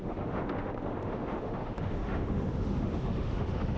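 Wind buffeting the microphone held out of a moving passenger train's open door, over the train's running rumble on the rails. About halfway through there is a sudden change, after which the low rumble is heavier.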